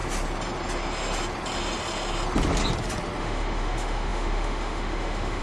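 1994 Ford L9000 truck's Caterpillar 3406 inline-six turbodiesel running steadily as the truck drives along. About two and a half seconds in there is a brief louder thump.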